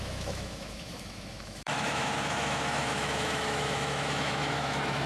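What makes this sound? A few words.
truck engine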